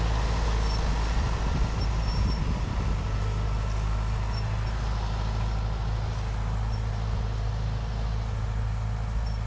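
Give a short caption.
Universal U650 tractor's four-cylinder diesel engine running steadily under load while pulling a disc harrow across the field.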